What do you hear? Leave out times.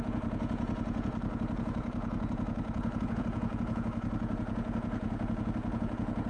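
Ducati 1098S's V-twin idling steadily through a full carbon Termignoni exhaust: an even, unchanging pulsing beat with no revving.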